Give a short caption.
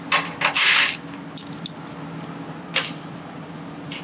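Small metal hardware, nuts and bolts, clinking and rattling as it is handled at a workbench.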